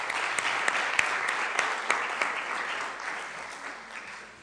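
Audience applauding, many hands clapping at once, loud at first and thinning out toward the end.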